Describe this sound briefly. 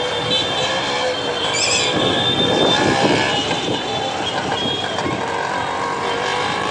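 Busy street ambience: motor traffic running, horns tooting and a crowd of people talking.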